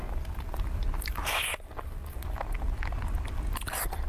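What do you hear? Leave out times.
Close-miked eating of a soft cream-filled crepe cake: wet bites and chewing.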